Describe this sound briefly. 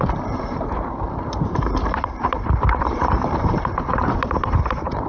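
YT Capra full-suspension mountain bike descending a rough dirt trail at speed. The tyres run over dirt and rocks, and the chain and frame rattle and knock over bumps.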